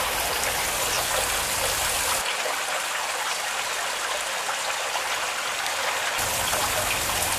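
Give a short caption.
Water trickling steadily along a shallow, winding artificial channel.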